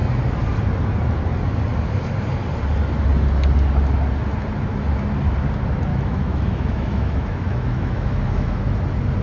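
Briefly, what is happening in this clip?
City street traffic: motor vehicle engines running and passing, with a low rumble that rises and falls.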